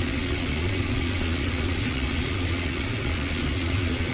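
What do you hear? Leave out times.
Water running steadily from a tap as wet hair is held under it.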